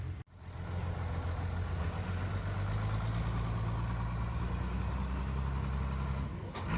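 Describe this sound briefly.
A Pro Stock pulling tractor's single-turbo diesel engine running steadily at low revs.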